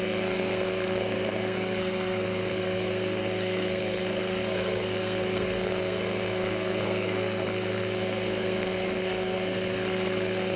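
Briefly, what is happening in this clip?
Powered parachute's engine and propeller running steadily in cruise flight: a constant, even drone that holds one pitch throughout.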